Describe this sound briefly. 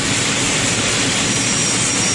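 Holztek Tectra-328F CNC panel saw running.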